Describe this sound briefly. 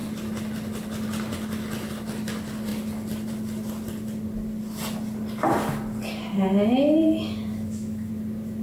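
Cake flour poured from a cardboard box into a plastic measuring cup, soft and faint with scattered small ticks, over a steady low hum.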